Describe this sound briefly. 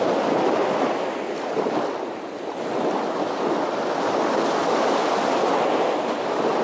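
Sea waves breaking on a sandy beach.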